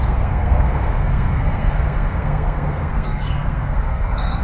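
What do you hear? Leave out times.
Steady low outdoor rumble with a hiss, without a clear rhythm.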